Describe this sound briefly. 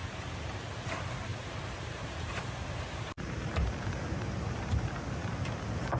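Pickaxe and mattock blades striking packed earth and stones in irregular chops and sharp clicks, over a steady background hiss.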